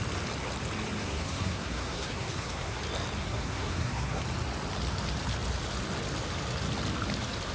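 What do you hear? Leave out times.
Koi pond waterfall running: water from a 15,000 litre-per-hour pump spills down a cascade about 5.3 m long, making a steady, even rush of falling and splashing water.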